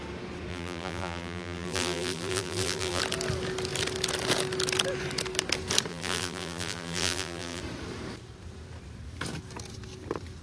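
A plastic snack pouch crinkling as it is handled, over a steady low hum; the crinkling stops about seven and a half seconds in, leaving a few light knocks.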